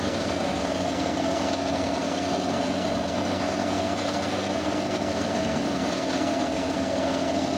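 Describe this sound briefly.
Tractor-driven wheat thresher running steadily at working speed, a continuous loud mechanical drone of its drum and the tractor engine driving it.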